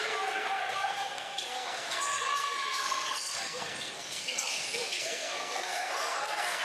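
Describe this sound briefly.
Live basketball game sound in a large gym: a basketball bouncing on the hardwood floor, with indistinct voices of players and people on the sidelines calling out throughout.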